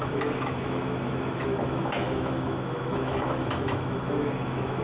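Scattered light metallic clicks and ticks of a wrench and fittings as a brake-line connection at a brake caliper is snugged up, with the sharpest clicks about two seconds in and again near the end. A steady low hum runs underneath.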